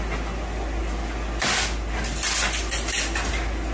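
Lumber from a torn-out wall being handled: one sharp wooden knock about one and a half seconds in, then a few lighter knocks and clacks, over a steady low hum.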